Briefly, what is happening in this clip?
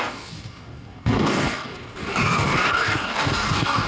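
Radio-controlled monster truck's electric motors whining under throttle in two long bursts, the pitch rising and falling, over the rumble of its tires on dirt.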